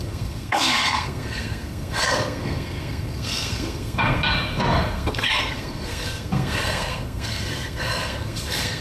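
Forceful, noisy breaths from a woman doing heavy barbell back squats: a loud sharp exhale about half a second in, then several shorter breaths spaced a second or two apart.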